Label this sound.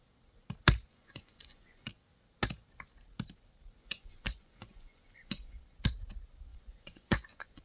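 knocking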